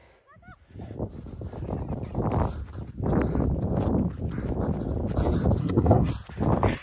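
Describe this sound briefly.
Wind buffeting the phone microphone and quick rhythmic footfalls on grass as the person holding it runs.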